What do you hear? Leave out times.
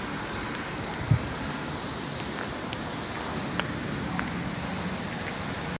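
Steady rushing of wind on the phone's microphone outdoors, with a few faint taps.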